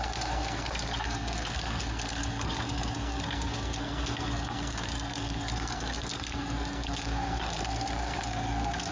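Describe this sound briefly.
Excavator grab tearing down a cottage's roof timbers and walls: wood cracking and splintering and rubble crashing, over the steady running of the diesel excavator engines.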